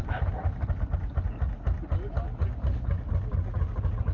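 Lanz Bulldog tractor's single-cylinder hot-bulb two-stroke engine chugging with a fast, even, low beat as the tractor drives along.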